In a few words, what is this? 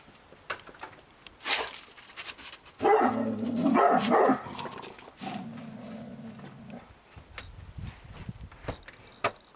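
dog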